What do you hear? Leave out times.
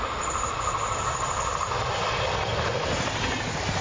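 Regional passenger train running on a curved electrified line.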